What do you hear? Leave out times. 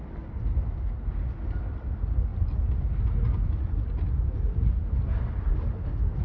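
Wind buffeting the microphone.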